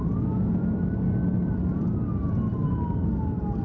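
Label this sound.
police siren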